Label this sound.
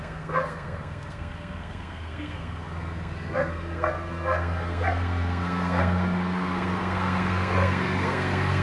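dog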